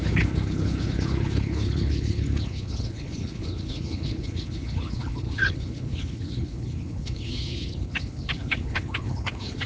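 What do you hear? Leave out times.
Small birds chirping and twittering in short, scattered calls.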